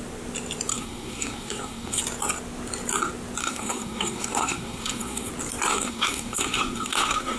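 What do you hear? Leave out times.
Wire balloon whisk beating melted chocolate into thick cake batter in a glass bowl: irregular wet clicks and taps of the wires through the batter and against the glass.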